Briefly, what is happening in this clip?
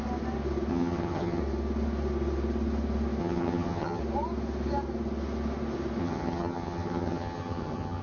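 Steady low drone and hum of a tour boat's engine running at cruising speed, heard from on deck, with faint indistinct voices in the background.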